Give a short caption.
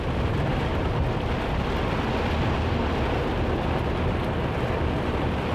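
Heavy rain beating on a moving truck's cab, heard from inside as a steady, even hiss, with the truck's low running noise beneath it.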